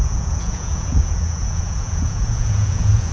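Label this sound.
insects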